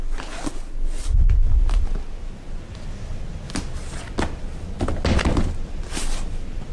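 Scattered knocks and thunks from handling a vintage swivel chair and its loose padded part, with a dull low thump about a second in and a few sharper knocks later on.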